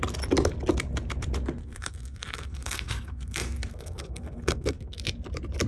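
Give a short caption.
Shattered back glass of an iPhone 12 Pro, loosened by a laser, being scraped and picked off the phone with a small hand tool.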